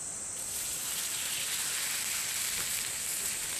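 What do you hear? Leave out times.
Thick slices of pork belly sizzling as they are laid on a hot griddle pan over a wood campfire.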